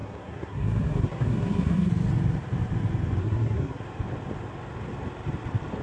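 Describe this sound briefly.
Engine and road noise of a vehicle driving along a town street past other traffic.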